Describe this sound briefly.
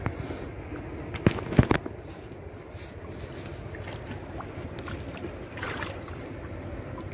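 Water splashing and dripping as a wet cast net is hauled out of shallow river water and the fisherman's feet move in it, with a few sharper splashes.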